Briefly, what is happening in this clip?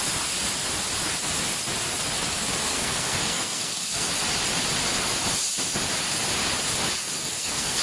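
A 3000 W fiber laser cutter cutting metal tube: a loud, steady hiss of the assist gas jet blowing through the cut.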